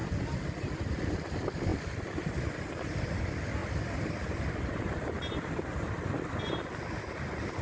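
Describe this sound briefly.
Steady rumble of heavy diesel engines as a lorry drives slowly down a ferry's stern ramp onto the quay, over the running ferry, with wind on the microphone.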